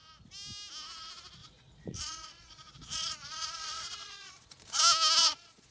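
Zwartbles lambs bleating, about four or five high wavering calls that partly overlap, the loudest one about four and a half seconds in.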